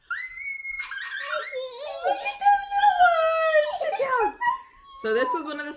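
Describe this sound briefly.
Young children's high-pitched squeals and drawn-out vocal sounds.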